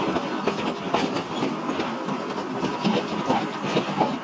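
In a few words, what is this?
machinery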